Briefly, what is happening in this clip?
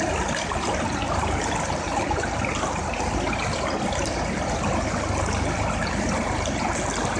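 Rocky hill river running over and between boulders: a steady, even sound of flowing water.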